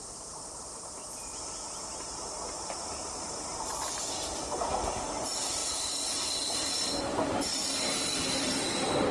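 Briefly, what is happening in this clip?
Express train hauled by a WAP-7 electric locomotive approaching and rolling past while braking hard to a halt. It grows steadily louder.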